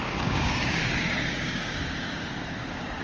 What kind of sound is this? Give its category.
Soundscapes > Urban